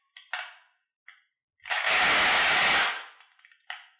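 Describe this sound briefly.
Glass marbles clinking against each other in a plastic cup: a few short clinks.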